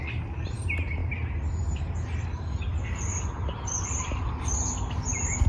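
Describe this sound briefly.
Small songbirds singing and chirping in quick series of repeated high notes, over a steady low rumble.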